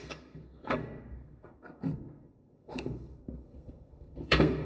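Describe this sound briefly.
Scattered metal clicks and knocks of a steel G-clamp being handled and its screw wound, pressing a new bearing into a motorcycle suspension dog bone that keeps going in crooked.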